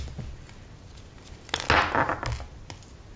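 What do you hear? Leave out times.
Tableware being handled on a kitchen table: a knife on a plate and glass or crockery being set down, making scattered clinks, scrapes and knocks.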